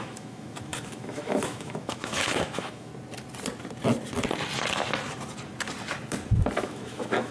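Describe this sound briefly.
Paper stickers being handled: rustling, crinkling and peeling as stickers are lifted from their sheets and pressed onto a notebook page, with scattered light taps.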